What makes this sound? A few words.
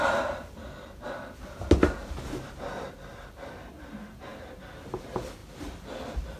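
breathing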